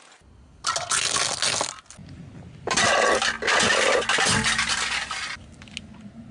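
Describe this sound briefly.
Car tyre crushing objects on asphalt: three loud bursts of crunching and cracking.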